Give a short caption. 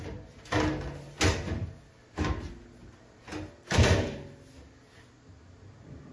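Laminate countertop being lifted and tipped up on its back edge over base cabinets, with about ten uneven knocks and scrapes of the board against the cabinet frames.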